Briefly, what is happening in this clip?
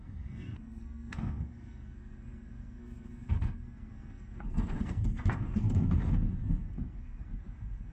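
Dennis Elite 6 bin lorry running at the kerb, its engine and lift hydraulics humming with the pitch stepping up and down as the Terberg lift cycles.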